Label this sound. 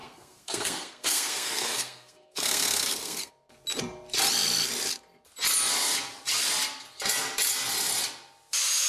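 power tools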